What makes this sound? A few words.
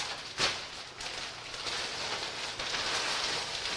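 handling noise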